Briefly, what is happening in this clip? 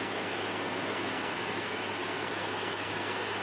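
Steady drone of a transport aircraft's turboprop engines and propellers in flight, heard inside the cabin, with a constant low hum.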